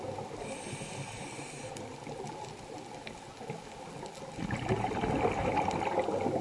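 Scuba diver breathing through a regulator underwater: exhaled bubbles gurgling at the start, a short hiss of inhaled air about a second in, then a longer stretch of exhaled bubbles from about five seconds in.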